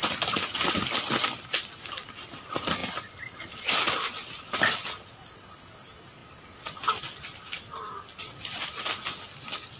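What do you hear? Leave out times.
Two junglefowl roosters fighting: repeated bursts of wing flapping and scuffling.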